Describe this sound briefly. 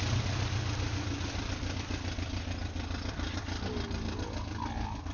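Mercury 40-horsepower outboard engine running under way.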